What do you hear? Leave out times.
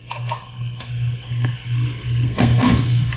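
Scattered small clicks and taps as a hand nut driver snugs down the ignition armature mounting bolts on a Tecumseh small engine.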